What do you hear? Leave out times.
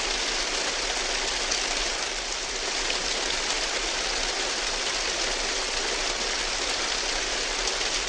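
Steady rain falling on a corrugated tin roof, a dense even patter with a few brief dips in loudness.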